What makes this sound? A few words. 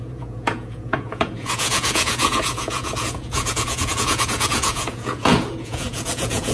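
wiping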